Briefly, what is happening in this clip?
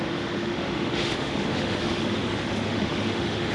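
A motorhome driving slowly: its engine and road noise make a steady hum inside the cabin.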